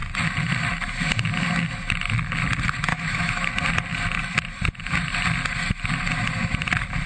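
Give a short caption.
Skis running fast over groomed snow, heard through a camera mounted on the ski itself: a loud, steady rough rumble and hiss of the ski on the snow, with frequent small knocks from the surface.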